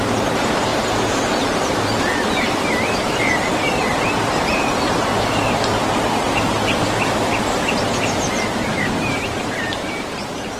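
Steady rushing background noise with faint bird chirps and trills scattered through the middle, under a low steady hum, fading out near the end.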